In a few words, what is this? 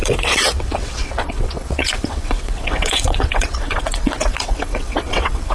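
chewing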